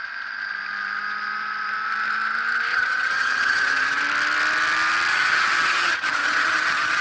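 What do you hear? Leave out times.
Sport motorcycle engine heard from onboard during a track lap.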